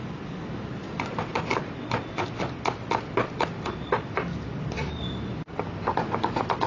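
Cleaver blade knocking on a wooden cutting board as red bird's eye chilies are finely sliced: a run of sharp chops about four a second starting about half a second in, a pause in the middle, then quicker steady chopping near the end.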